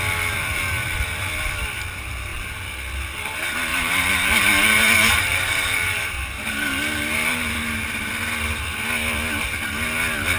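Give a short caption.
Dirt bike engine running under way on a trail, its pitch rising and falling over and over as the throttle opens and closes.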